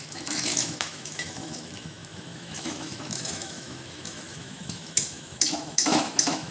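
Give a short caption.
Wire skimmer clinking and scraping against an iron kadai and a steel bowl as fried vadas are lifted out of hot oil: sharp, irregular metal clinks.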